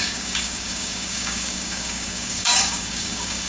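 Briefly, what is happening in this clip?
Brussels sprouts sizzling steadily as they fry in butter and oil in a skillet.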